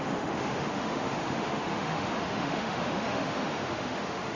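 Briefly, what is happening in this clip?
Waterfall rushing over rocky rapids, a loud, steady rush of water.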